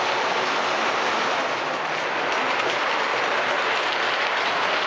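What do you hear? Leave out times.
O gauge model train running on the layout: a steady rolling rumble of its wheels on the rails, with small dips in level a few times.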